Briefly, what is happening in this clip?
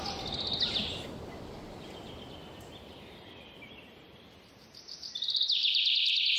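Songbirds singing in a forest.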